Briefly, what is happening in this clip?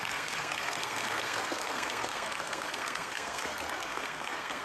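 Crowd applauding.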